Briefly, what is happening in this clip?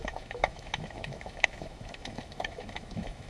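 Underwater ambience in a kelp forest, recorded below the surface: a low hiss with a steady crackle of scattered sharp clicks.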